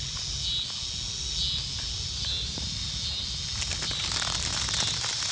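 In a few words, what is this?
insects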